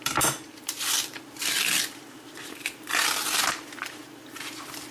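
Clear plastic wrapping being cut and peeled off a ham, crinkling in several short rustling bursts, with a sharp knock about half a second in.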